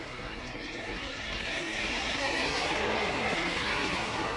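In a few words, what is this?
airplane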